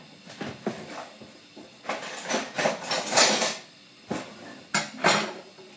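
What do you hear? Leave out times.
Kitchen pots, pans and utensils being handled and set down.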